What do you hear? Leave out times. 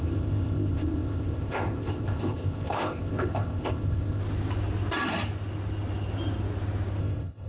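Steady low hum in a kitchen with a few short knocks of kitchenware around a pot on the stove.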